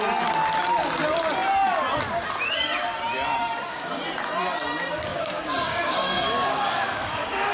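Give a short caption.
A basketball bouncing on a hardwood gym floor during play, a run of sharp thuds, with spectators' voices throughout.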